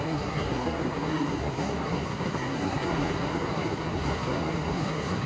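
Caterpillar 6015B hydraulic mining excavator working, its engine and hydraulics running in a loud, steady drone as it digs rock and swings to load a dump truck.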